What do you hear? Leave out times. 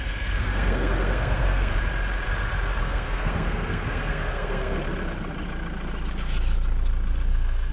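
Vehicle rumbling along a dirt track, engine and tyre noise mixed with wind buffeting the microphone.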